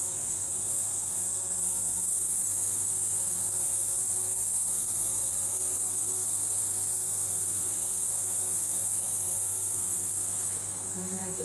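Insects shrilling in a steady, high-pitched drone that eases off slightly near the end.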